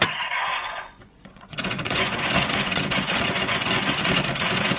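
DX Geartlinger toy blaster with a Sentai Gear being loaded: a sharp click as the gear goes in, then a long run of very fast clicking whir that cuts off suddenly.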